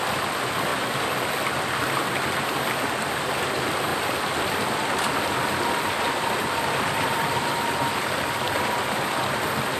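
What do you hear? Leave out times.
Small river cascade pouring into a rocky pool: a steady, even rush of water with no let-up.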